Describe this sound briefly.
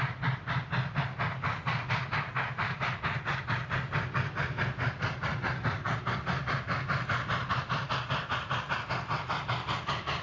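Norfolk & Western steam locomotive working a train, its exhaust chuffing in a steady, even beat.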